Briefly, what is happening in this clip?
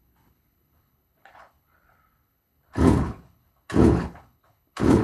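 Stihl FS 120 brushcutter's two-stroke engine being pull-started.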